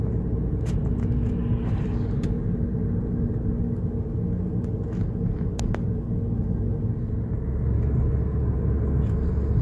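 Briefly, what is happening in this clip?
Car driving, heard from inside the cabin: steady engine and tyre rumble.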